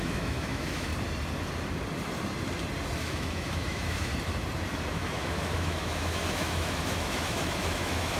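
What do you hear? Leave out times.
Freight train of enclosed autorack cars rolling steadily past, a continuous low rumble of steel wheels on the rails with occasional sharp clicks.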